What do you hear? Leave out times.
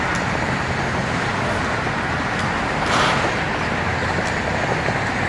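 Steady hum of road traffic.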